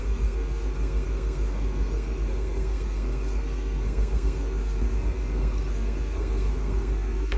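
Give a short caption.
Steady low rumble.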